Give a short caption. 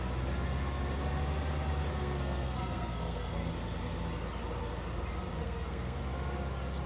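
Kubota tractor's diesel engine running steadily under load while its rear rotary tiller churns a flooded paddy, with a higher whine that wavers up and down. The sound grows slowly fainter as the tractor moves away.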